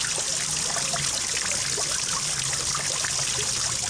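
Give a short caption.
Small waterfall splashing steadily into a shallow pool, a constant trickling, hissing patter of falling water.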